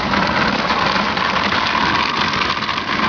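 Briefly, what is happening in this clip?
Wheels of a homemade float rolling over pavement.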